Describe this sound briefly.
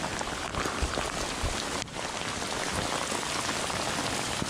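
Rain falling steadily on the river surface, a constant hiss of drops.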